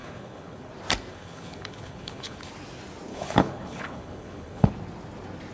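Sparse water drips in a dark-ambient soundscape suggesting a sewer: three single drops, the loudest near the end, over a faint steady hiss.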